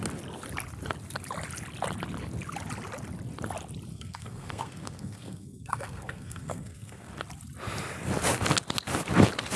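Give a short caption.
Water splashing and dripping as a wet fishing net is pulled by hand out of lake water onto a small boat, with wind rumbling on the microphone.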